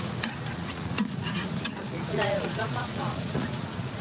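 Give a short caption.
Egg omelet patties sizzling steadily in butter on a flat steel griddle, with a metal spatula scraping and clicking against the griddle every so often.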